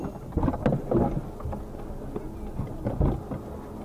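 Steady low rumble of a stopped car's cabin, picked up by a dashcam microphone. Several dull knocks come about half a second to a second in, and one more just after three seconds.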